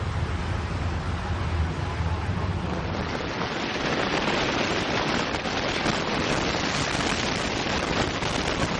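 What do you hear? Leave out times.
Cars driving past one after another: a low, steady engine hum.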